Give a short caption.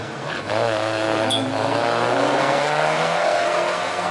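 Off-road 4x4 race vehicles' engines revving hard on a dirt track, the pitch climbing and falling as they accelerate and back off.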